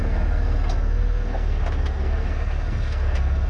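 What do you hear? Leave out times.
Off-road 4x4's engine running at low speed as the vehicle crawls over slickrock, heard as a heavy, steady low rumble with a few sharp knocks.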